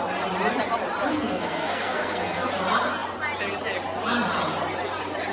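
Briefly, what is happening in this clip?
Chatter of many guests talking at once in a large, echoing banquet hall, with a steady low hum underneath.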